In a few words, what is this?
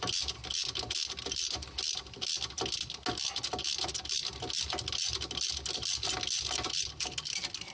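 ratchet wrench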